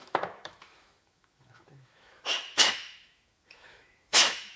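Metal engine main bearing caps being set down one by one on a workbench, each making a sharp clack with a short metallic ring. There are a couple of lighter clicks at first, then four loud clacks in the second half.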